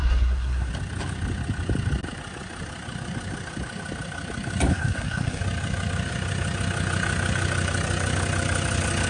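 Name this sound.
diesel engine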